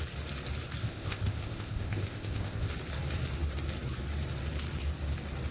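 Chopped shallots, ginger and mustard seeds sizzling in hot oil in a small steel tempering pan, a steady sizzle with scattered fine crackles. This is the tempering (thalippu) stage, just after the shallots go in.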